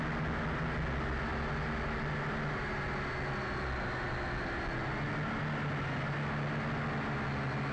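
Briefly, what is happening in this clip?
JJRC H12C quadcopter's four motors and propellers, heard from its onboard camera in flight: a steady, loud buzzing whine with several pitches.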